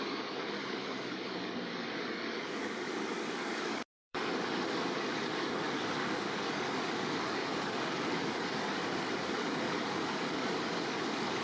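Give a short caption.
Flooded river in spate, a steady rush of whitewater pouring over boulders and rock ledges.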